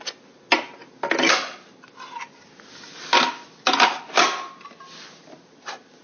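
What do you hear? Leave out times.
Parts of a Tribest Greenstar Elite twin-gear slow juicer being fitted back together.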